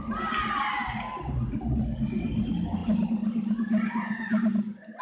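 Spectators cheering and shouting high-pitched whoops, swelling into one long loud cheer near the end as the gymnast finishes her floor routine.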